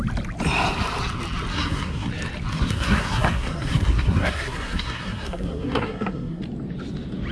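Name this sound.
wind and water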